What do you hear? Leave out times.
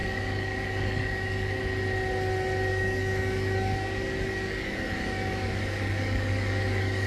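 Diesel engine of a yellow rail track maintenance machine, DR 80209, running steadily as the machine creeps slowly past at close range, with a deep hum and a steady high whine over it.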